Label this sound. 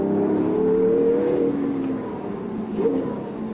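car engine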